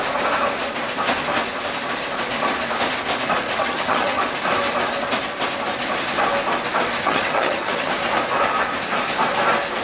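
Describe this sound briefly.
Old cable haulage system of a mine running as a cart is lowered down the inclined shaft: a steady rushing rattle of the cable and the wheels on the rails, with a faint whine over it.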